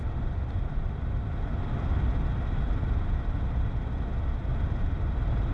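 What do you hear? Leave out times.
Camper van driving along a paved road: a steady deep rumble of engine and tyres on the road surface, unchanging throughout.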